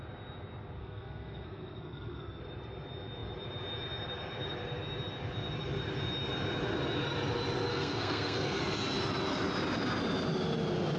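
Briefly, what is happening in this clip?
Airbus A330-300 airliner with twin General Electric CF6 turbofans on landing approach, passing low overhead.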